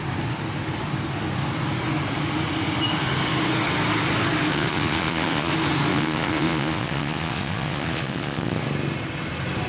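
Street traffic, mostly motorbikes with some cars, passing in a steady stream and swelling a little in the middle.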